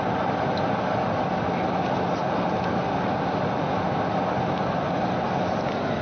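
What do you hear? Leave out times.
Steady cabin noise of an Embraer 170 jet taxiing, heard from inside the passenger cabin.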